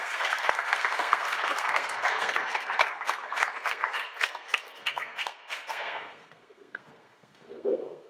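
Audience applause: many hands clapping together, dying away about six seconds in.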